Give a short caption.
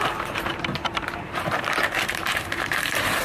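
Clear plastic cookie wrappers crinkling and crackling in bursts as gloved hands tear them open and pull out long wafer-roll cookies, one after another.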